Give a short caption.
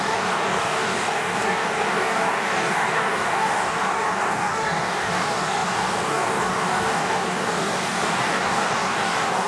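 Combine harvester and tractor engines running steadily under harvesting load, with a constant mechanical hum.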